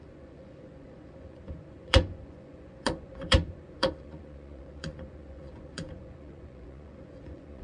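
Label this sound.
trunk latch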